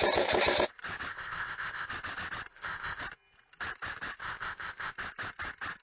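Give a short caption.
Airsoft rifles firing rapid full-auto bursts of sharp clicks.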